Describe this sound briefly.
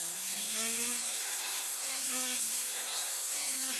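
Large-scale baja RC buggy's small two-stroke petrol engine, revving up and down repeatedly as the car is driven.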